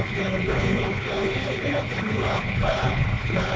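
An SUV driving over a sandy desert track: steady engine, tyre and wind noise picked up on its bonnet, with a faint voice underneath.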